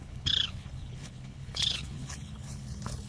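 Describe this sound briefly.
An animal calling.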